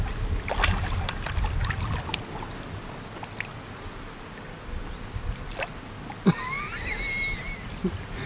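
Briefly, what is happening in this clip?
A dog swimming in a pond.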